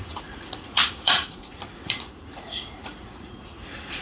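Sharp clicks and snaps from slime being pressed into a cup: two loud ones close together about a second in, with a few fainter ones around them.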